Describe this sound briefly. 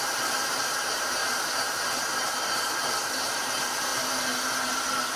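Vitamix Ascent A3500 blender running its smoothie preset program, blending a full jar of greens and frozen fruit: a loud, steady whir with a constant motor whine that swells and eases a little over the run.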